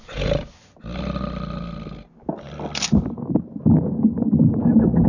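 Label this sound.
ATV engine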